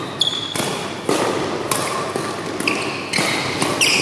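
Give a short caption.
Badminton doubles rally.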